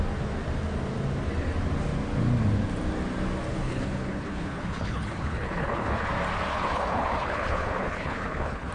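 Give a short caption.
Road traffic noise: a steady rumble of passing vehicles.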